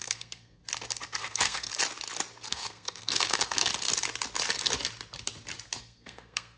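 Trading-card pack wrapper being torn open and crinkled by hand: a dense, crackling rustle of plastic wrapper with many small clicks, pausing briefly about half a second in and thinning to a few light ticks near the end.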